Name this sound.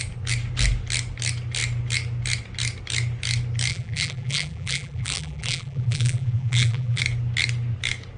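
screwdriver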